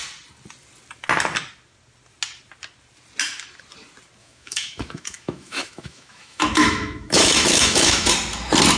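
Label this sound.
impact wrench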